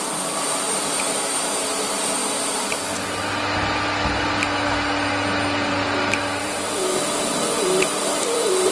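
Shop vacuum running with a steady rushing noise.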